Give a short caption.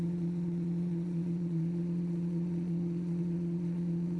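Towboat's inboard engine running at a steady cruising speed, an even low drone that never changes pitch, with the hiss of the wake and wind over it.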